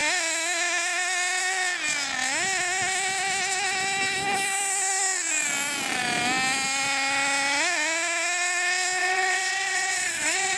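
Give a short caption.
Small two-stroke nitro glow engine of a radio-controlled buggy running at high revs.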